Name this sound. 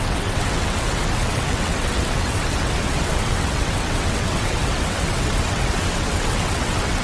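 rain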